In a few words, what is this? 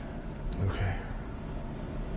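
breathing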